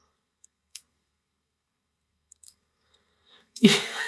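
A few faint, sharp clicks of the small plastic parts of a tiny transformable toy figure being worked by hand: one about a second in and two close together near three seconds. The clicks come as its shovel piece is refitted onto a different pair of peg holes.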